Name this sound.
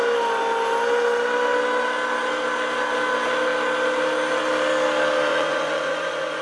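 meat grinder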